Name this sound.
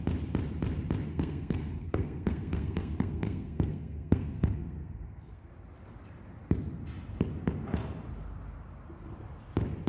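rubber mallet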